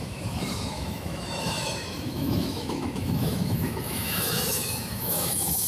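Freight train cars rolling past close by at speed: a steady rumble of steel wheels on the rails, with a faint high wheel squeal in the middle and a few sharp clacks near the end.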